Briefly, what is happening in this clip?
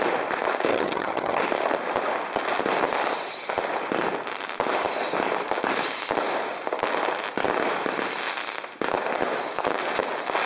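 New Year's Eve fireworks: a dense, continuous run of bangs and crackling as many rockets and batteries go off together.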